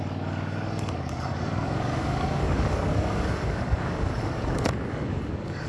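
Yamaha Tracer 7's 689 cc 270-degree parallel-twin engine running as the bike rides off and gathers speed, with wind noise on the onboard microphone building as it goes. A brief sharp click about four and a half seconds in.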